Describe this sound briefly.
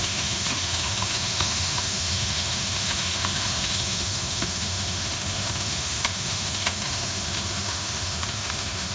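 Mixed seafood (squid rings, baby octopus, prawns and lobster) sizzling steadily as it fries in hot oil in a non-stick pot, with a spatula stirring and scraping it now and then.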